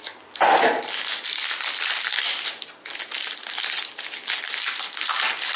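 A foil trading-card pack wrapper from a 2010 Absolute football box being torn open and crinkled by hand. It starts with a sharp rip a little under half a second in, then runs on as continuous crackling.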